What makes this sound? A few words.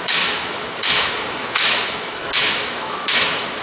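clicks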